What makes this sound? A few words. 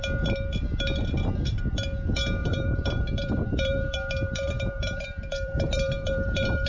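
cowbell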